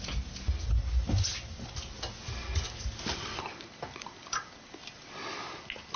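Handling noise as a picture frame is picked up and moved: low thumps and several knocks in the first few seconds, then only a few faint clicks.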